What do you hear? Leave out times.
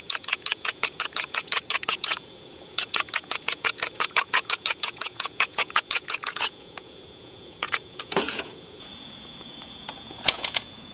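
A fork or chopsticks beating egg in a small stainless-steel bowl.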